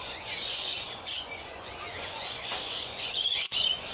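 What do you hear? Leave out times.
A dense chorus of many small birds chirping and chattering at once, with quick high calls overlapping constantly over a steady background noise.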